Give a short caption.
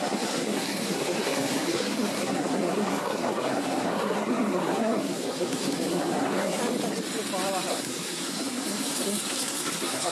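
Motorcycle engine running steadily while riding, mixed with road and wind noise.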